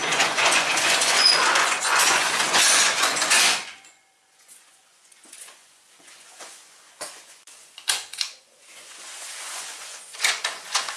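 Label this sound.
garage door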